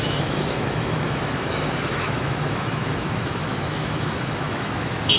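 Steady street traffic noise from motorbikes and cars, with a brief high-pitched beep near the end.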